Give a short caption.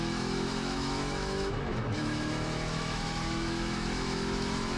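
Camaro Z/28.R race car's 7.0-litre LS7 V8 at full throttle, heard from inside the cockpit, rising in pitch as it pulls through the gears.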